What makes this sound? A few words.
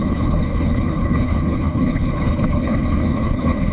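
ATV engine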